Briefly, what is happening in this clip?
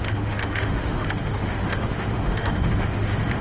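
Wind rumbling on the microphone as a Careem rental bicycle rolls over paving stones, with light rattles and clicks from the bike.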